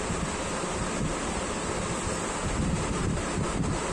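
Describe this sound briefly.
Steady room noise and hiss with a few soft low bumps and rustles scattered through.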